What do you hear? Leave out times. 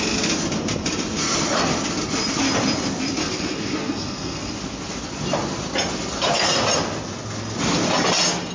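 Loaded freight cars rolling slowly on jointed rail, the wheels clacking over the rail joints in a steady run of knocks.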